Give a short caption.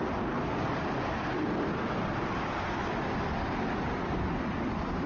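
Boeing 757 freighter's twin jet engines running at taxi power while the aircraft rolls along the taxiway.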